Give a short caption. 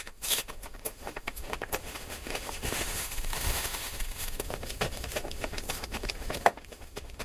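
Close-miked chewing and biting of chicken curry with rice eaten by hand, with many short crunches and clicks.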